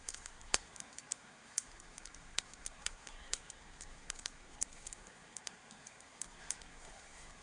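Small wood campfire crackling, with irregular sharp pops, the loudest just under half a second in, over a low steady hiss.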